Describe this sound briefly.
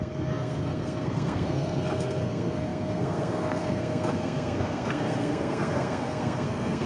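Wind buffeting the microphone as a steady low rumbling noise.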